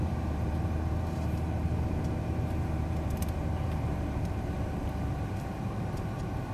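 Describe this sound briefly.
Steady engine and tyre noise heard inside the cabin of a moving car.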